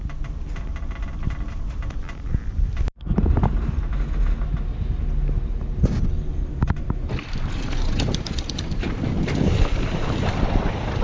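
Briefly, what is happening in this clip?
Wind buffeting the microphone of a rider-worn camera on a fast mountain bike descent down a dirt trail, with the bike rattling and clattering over bumps in many short knocks.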